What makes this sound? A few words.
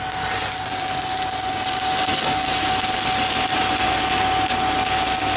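welding arc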